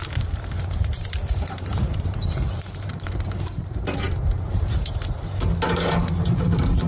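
Lamb seekh kebabs cooking over a charcoal barbecue: irregular crackling and sizzling over a steady low rumble of wind on the microphone, with a louder stretch about five and a half seconds in.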